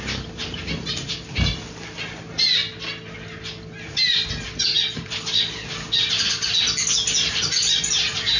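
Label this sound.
finch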